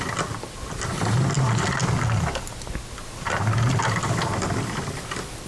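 Brick-built model steam locomotive pushed by hand back and forth on plastic toy track: its geared axles and coupling rods rumble and click in strokes about a second long, with short pauses between. The front sections of the coupling rods are off, so it rolls freely without binding.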